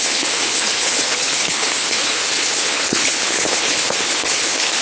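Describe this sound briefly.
Steady rain falling on trees and undergrowth, an even hiss with many scattered heavier drops ticking irregularly.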